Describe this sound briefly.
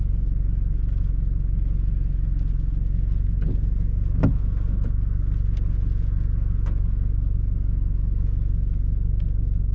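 Subaru Impreza GDB's turbocharged flat-four engine heard from inside the cabin. It idles steadily while the car waits at a light.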